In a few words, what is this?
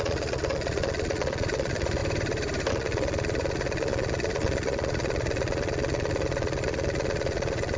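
diesel generator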